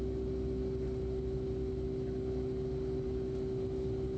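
Boeing 757-200's Pratt & Whitney PW2000 turbofan engines heard from inside the cabin in flight after takeoff: a steady low drone with two steady humming tones over a rumble.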